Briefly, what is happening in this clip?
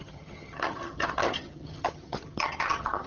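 Phillips screwdriver turning screws out of an LG dryer's sheet-metal rear panel by hand: a string of faint, irregular clicks and scrapes.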